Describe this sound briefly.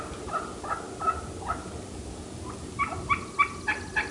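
Wild turkey hens yelping: a soft run of short yelps.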